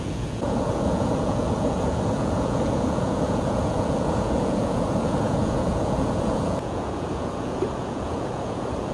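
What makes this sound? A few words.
wind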